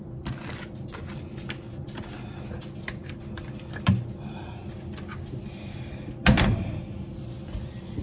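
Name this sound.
kitchen handling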